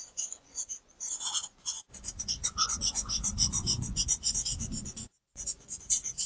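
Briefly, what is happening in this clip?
Alcohol marker tips rubbing on paper in quick back-and-forth strokes as they fill in colour, a dry scratchy sound.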